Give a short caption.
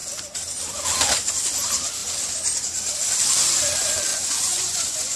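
Electric motor and gear whine of a Holmes Hobbies-powered Axial SCX10 RC rock crawler, its pitch wavering with the throttle as it crawls.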